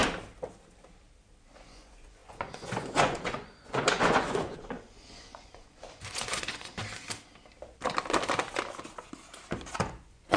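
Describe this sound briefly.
Plastic meal trays with film lids being handled and set down on a countertop: irregular light knocks and clicks, with rustling and crinkling of the packaging.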